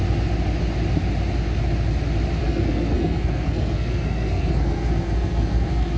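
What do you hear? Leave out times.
Kometa hydrofoil's diesel engines running with a steady deep rumble as the boat moves off from the quay at low speed.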